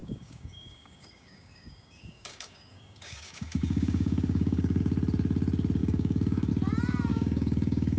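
A small motorcycle's engine is started a little over three seconds in: a brief crank, then it catches at once and settles into a steady idle. Before the start there is only faint wind-chime tinkling.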